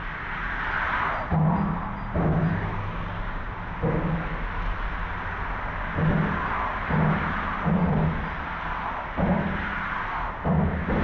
Huntebrücke, Oldenburg, Deutschland - sound of traffic below lane
sound of the Autobahn traffic directly under the bridge
(Sony PCM D50)